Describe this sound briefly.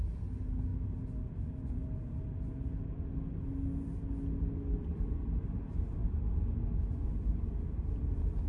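Car driving on a town street, heard from inside the cabin.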